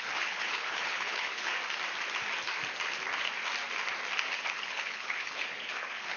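Audience applauding: dense, steady clapping at the end of a talk.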